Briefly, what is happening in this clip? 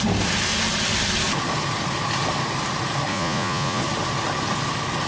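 Pork belly sizzling in a frying pan.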